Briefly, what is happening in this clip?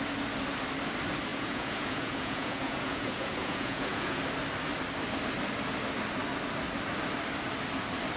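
Steam train heard from an open passenger car: a steady rush of running noise from the locomotive working and the cars rolling on the rails, with a steady low hum underneath.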